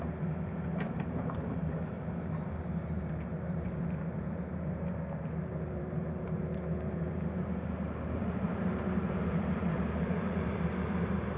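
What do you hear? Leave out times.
Tata Hitachi crawler excavator's diesel engine running steadily under digging load, swelling a little at times as the hydraulics work.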